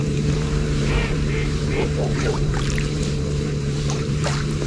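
A faint, steady low hum of a motor running at a constant pitch, with a few light, short high chirps or clicks over it.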